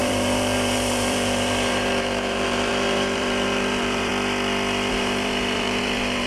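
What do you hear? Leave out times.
Small engine of a backpack power sprayer running.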